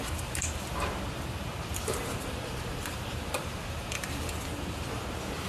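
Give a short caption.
Scattered light clicks and taps from a gloved hand working a VANOS solenoid into place in a BMW engine.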